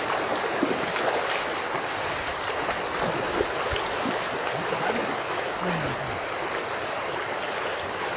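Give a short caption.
Shallow river running over its stony bed, a steady rush of water.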